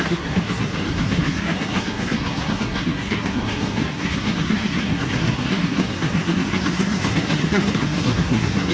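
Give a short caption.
Freight train of mineral wagons passing on the line, its wheels clicking over the rail joints and the wagons rattling.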